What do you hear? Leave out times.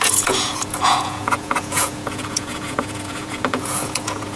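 Graphite pencil sketching on paper: quick, irregular scratchy strokes, with several longer rubbing passes where areas are shaded and a few sharp clicks.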